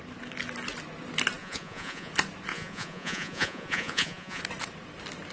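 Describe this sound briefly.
Crunchy foam-bead slime being pressed and kneaded by hand: an irregular stream of small crunching pops and crackles as the beads are squeezed, with a few sharper clicks.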